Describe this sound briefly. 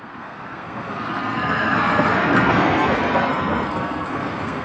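Street traffic noise with a car passing.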